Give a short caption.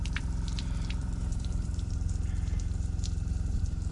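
RV water pump running with a steady hum while the outdoor shower head sprays water onto concrete, flushing bleach sanitizing solution out of the line.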